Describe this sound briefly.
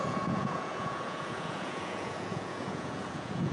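A city tram passing close alongside a moving car.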